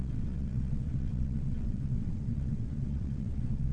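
Steady low hum, unchanging throughout, with nothing else sounding over it.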